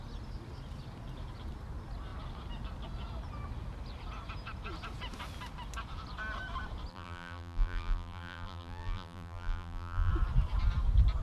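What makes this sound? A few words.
goose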